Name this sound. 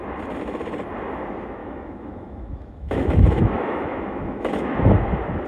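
machine gun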